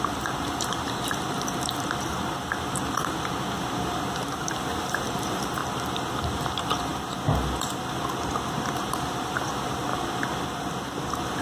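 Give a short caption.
Corgi puppy chewing a dental chew.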